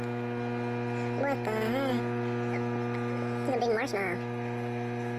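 Microwave oven running with a steady electrical hum. A person's voice cuts in briefly twice, about one and three and a half seconds in.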